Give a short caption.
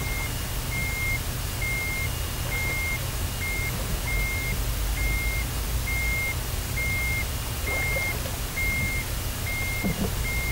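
Backpack electrofishing unit's warning beeper.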